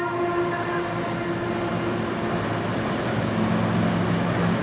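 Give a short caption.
Low, steady drone of a 142 m general cargo ship's engines passing close by, with the rush of water along its hull.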